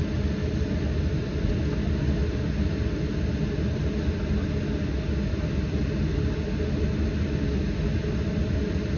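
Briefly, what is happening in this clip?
Steady low rumble inside the cabin of a Boeing 737-900 taxiing, its CFM56 engines running at low power.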